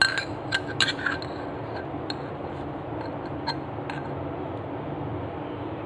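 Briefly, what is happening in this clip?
Steel spoon clinking against a stainless-steel pressure cooker.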